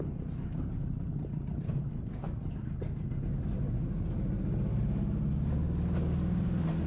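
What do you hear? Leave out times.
Small outboard motor on an inflatable dinghy catching and running.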